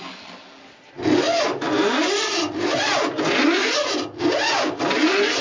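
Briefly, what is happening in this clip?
Power drain auger clearing a grease-clogged kitchen sink drain line.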